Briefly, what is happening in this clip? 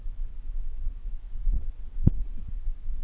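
Wind buffeting a camera microphone: a loud, low, uneven rumble. A couple of knocks from handling or footsteps stand out.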